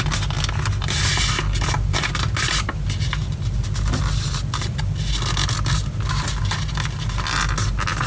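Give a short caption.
A sheet of paper being folded and creased by hand on a cardboard surface: irregular rustling and scraping, with a few sharper snaps as creases are pressed flat, over a steady low hum.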